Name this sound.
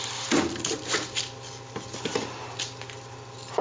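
spray can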